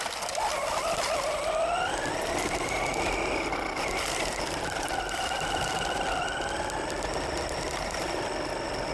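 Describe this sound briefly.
RC car's motor heard from on board.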